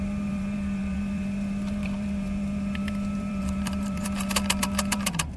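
A steady faint hum, then, starting about three and a half seconds in, a quick run of small metallic ratchet clicks as the KX250's cylinder head nuts are snugged down by hand tool, not torqued.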